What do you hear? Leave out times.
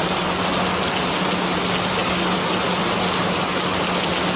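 Steady rain falling, an even hiss of raindrops, with a constant low hum-like tone held underneath it throughout.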